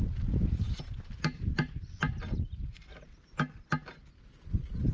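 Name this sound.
knife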